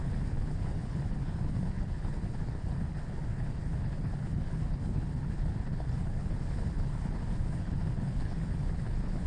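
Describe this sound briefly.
Ultralight trike's engine and propeller running in steady flight: an even, rough, low drone mixed with rushing air, unchanging throughout.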